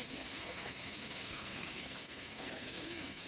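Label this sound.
cicada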